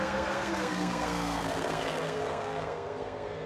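Two dragster race cars accelerating hard down the drag strip side by side. Their engines climb in pitch, then drop and fade after about a second as the cars pull away down the track.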